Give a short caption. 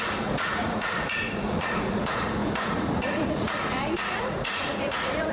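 Blacksmith's hand hammer striking red-hot iron on an anvil.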